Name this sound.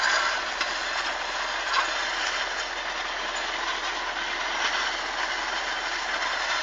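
tractor engine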